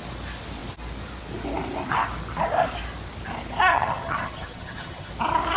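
Shiba Inu dogs vocalizing as they play-fight: several short yelping, growly outbursts, the loudest about four seconds in.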